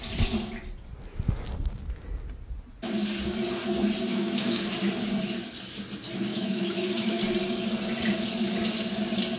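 Bathroom tap turned on about two and a half seconds in, then water running steadily with a steady hum beneath the rush.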